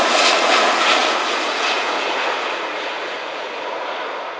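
Twin-engine jet airliner passing low overhead, a broad engine roar that slowly fades as it moves away.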